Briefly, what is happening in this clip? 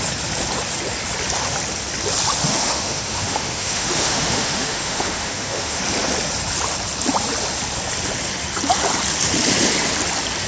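Small, calm sea waves lapping onto a sandy beach: a steady wash of water that swells a little now and then.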